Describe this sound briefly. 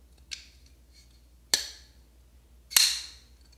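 WE Diatomic folding knife's steel blade snapping open and shut: a series of sharp metallic clicks as it swings out and closes.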